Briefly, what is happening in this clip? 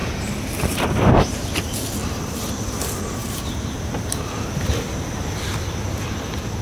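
Handling noises from rolling thickened epoxy onto a wooden beam with a small paint roller and tray: scattered light knocks and clicks.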